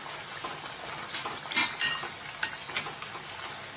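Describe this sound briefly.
Whole-wheat mathri deep-frying in oil in an aluminium kadhai, a faint steady sizzle and crackle of bubbling oil.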